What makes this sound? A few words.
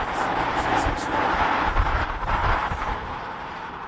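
train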